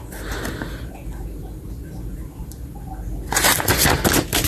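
Nearly quiet at first, then paper rustling about three and a half seconds in as the folded pages of a user manual are handled and flipped.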